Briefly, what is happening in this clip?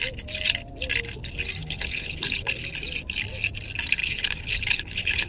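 Alder-wood massage spoon rubbing and scraping over cloth on a person's shoulders and back, a continuous scratchy brushing with many quick irregular strokes.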